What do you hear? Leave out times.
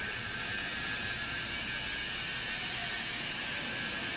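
Steady hiss and hum of the Y81-160 hydraulic scrap metal baler's power unit running, with an even, unchanging level.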